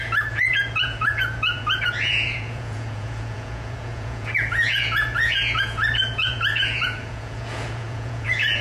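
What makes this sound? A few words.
cockatiel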